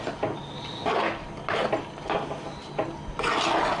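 Steel spoon stirring a thick coconut-paste curry in an earthen clay pot, scraping against the pot's rough sides and bottom in several strokes about a second apart.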